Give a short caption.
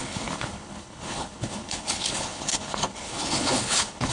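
Pages of a small paper booklet being turned by hand: irregular rustles and flicks of paper with short pauses between them.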